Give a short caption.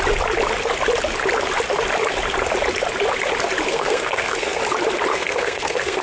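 Shallow water pouring in a steady stream into a woven bamboo basket trap, rushing and splashing constantly with many small crackling splashes.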